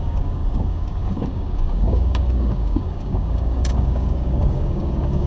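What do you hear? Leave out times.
Car cabin noise while driving slowly on a rain-wet road: a steady low engine and road rumble with tyre hiss.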